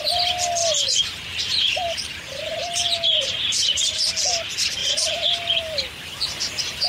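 Bird calls: a low, arching note repeated about five times, each led by a short rising note, over many quick high chirps.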